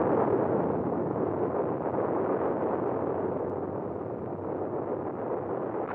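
A steady rushing, rumbling noise with no clear pitch, slowly growing quieter.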